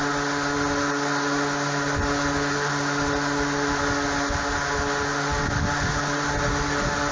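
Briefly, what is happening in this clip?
A steady mechanical drone at one constant pitch, with a few light clicks and knocks from small parts being handled.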